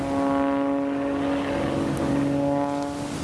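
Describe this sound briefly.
Single-engine propeller aerobatic plane's piston engine and propeller droning through climbs and dives.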